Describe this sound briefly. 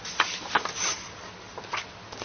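Sheets of scrapbooking paper and cardstock rustling and sliding against each other as they are leafed through.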